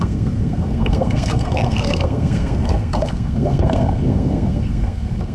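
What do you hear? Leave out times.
Steady low rumble of an aluminum fishing boat slowly trolling, with wind on the microphone.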